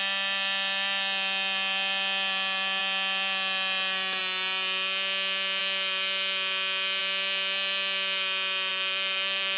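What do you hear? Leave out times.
Cox .049 two-stroke glow engine running with its propeller spinning, a loud, steady, high-pitched buzz.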